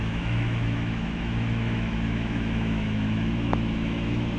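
WWII GMC CCKW 6x6 army truck's straight-six petrol engine running steadily as the truck moves at low speed. There is one short click about three and a half seconds in.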